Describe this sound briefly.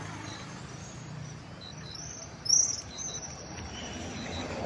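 Birds chirping.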